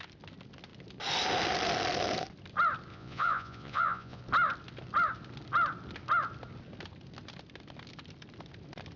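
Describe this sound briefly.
Night ambience for a horror film.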